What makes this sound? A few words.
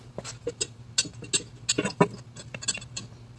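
metal parts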